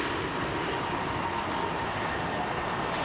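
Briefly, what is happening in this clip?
Airbus A321 jet airliner's twin turbofan engines at climb thrust just after takeoff: a loud, steady roar with a faint steady whine above it.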